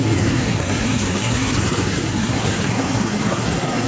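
Small motorcycle engine running steadily at low revs close by.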